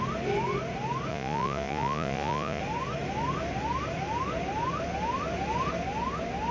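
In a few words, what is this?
ambulance siren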